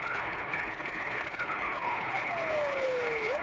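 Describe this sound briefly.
Police car siren in wail mode.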